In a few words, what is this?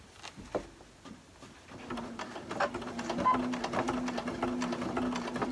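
sewing machine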